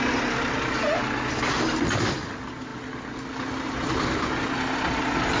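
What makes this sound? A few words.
garbage truck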